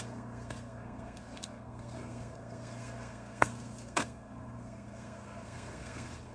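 A wooden stick prodding through loose blown-in attic insulation: a few light sharp taps and rustles, two of them a little under three and a half seconds in, over a steady low hum.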